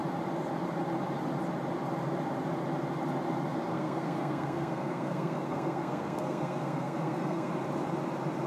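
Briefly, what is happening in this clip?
Steady cabin drone of a passenger aircraft in cruise, engine and airflow noise heard from inside the cabin. A few faint ticks sound over it.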